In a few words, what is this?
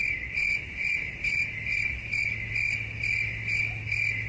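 cricket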